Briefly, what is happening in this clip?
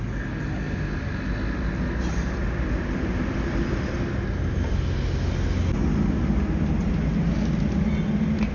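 Stick (shielded metal arc) welding on a cracked steel trailer axle.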